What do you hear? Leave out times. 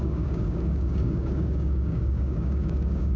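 Steady drone of a car cruising at highway speed, heard from inside the cabin: engine and tyre-on-road noise, heavy in the low end and unchanging throughout.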